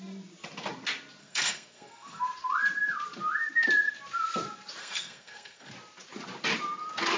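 A person whistling a few notes of a tune, the pitch stepping up and down between held notes, with a brief whistled note again near the end. Scattered knocks and clatter sound throughout.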